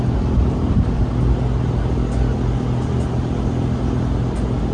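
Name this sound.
machine hum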